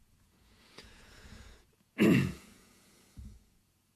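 A man breathes in softly, then lets out one short, sharp exhale from the throat about two seconds in. There is a faint click about a second in and a soft low thump near the end.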